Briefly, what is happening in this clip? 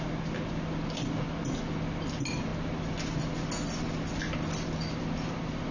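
A fork and spoon clinking and scraping against bowls and plates while eating, scattered short clinks at an irregular pace, over a faint steady low hum.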